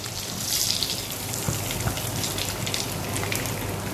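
Hot oil sizzling with a fine, steady crackle in a nonstick frying pan used for shallow-frying chapli kababs.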